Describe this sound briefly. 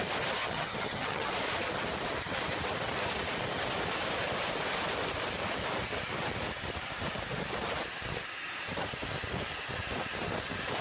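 Plasma cutting torch on a portable CNC cutting machine, its arc cutting steel plate with a loud, steady hiss.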